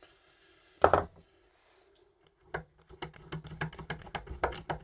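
A single sharp knock about a second in, then a fast run of light metallic clicks, several a second, as the freshly reassembled pinion on the shaft of an Ape 50 starter motor is twisted by hand.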